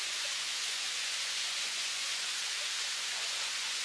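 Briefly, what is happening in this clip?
Small waterfall pouring into a rocky forest pool: a steady rush of falling water.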